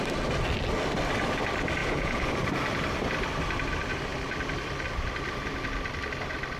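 Ex-London Underground 1938-stock class 483 electric train running on the rails, a steady rumble with a faint steady whine and a sharp click about two and a half seconds in, fading steadily as the train draws away.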